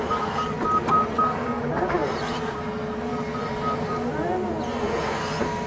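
Doosan excavator's diesel engine and hydraulics running steadily in the cab, set in economy mode, as a loaded bucket is lifted and swung. A rapid series of high beeps sounds over the first two seconds and again briefly near four seconds, with a couple of knocks about a second in.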